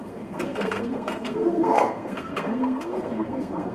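Indistinct chatter of several people talking at once, with no single clear voice.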